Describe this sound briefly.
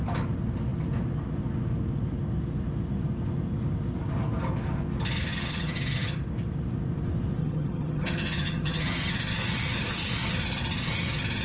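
Diesel engine of a nearby combine harvester running steadily, with a steady low hum.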